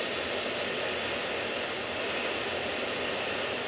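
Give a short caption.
Steady roar of the F/A-18F Super Hornet's twin turbofan jet engines and rushing air, heard inside the cockpit on a carrier landing approach.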